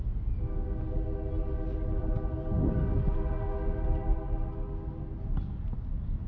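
Train horn sounding one long steady blast of about five seconds, a chord of several tones, starting about half a second in.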